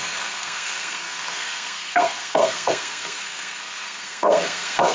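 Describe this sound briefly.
Onion, garlic and chopped vegetables sizzling in hot olive oil in a stainless steel pan, while a wooden spoon stirs them and knocks and scrapes against the pan in short groups of two or three.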